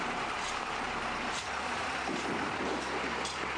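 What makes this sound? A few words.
truck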